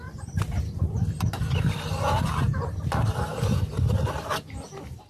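Metal ladle clinking and scraping in an aluminium bowl of soy milk as foam is skimmed off, a few sharp clicks over an irregular low rumble.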